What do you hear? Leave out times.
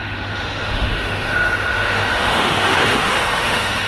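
Electric skateboard rolling past on asphalt.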